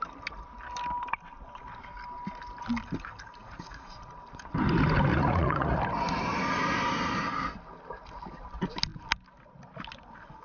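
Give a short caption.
Scuba diver breathing through a regulator underwater.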